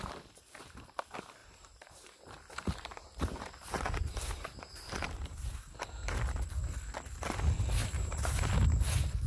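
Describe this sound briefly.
Footsteps of a person in waterproof rubber boots walking at a steady pace over wet, muddy ground and grass.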